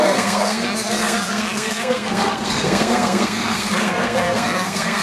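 Several motocross dirt bikes racing, their engines revving up and down over one another, with a steady low hum underneath.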